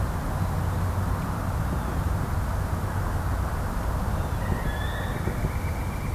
River sounds off the paved bike trail, Ouabache State Park, Bluffton, IN
13 April 2019, 18:30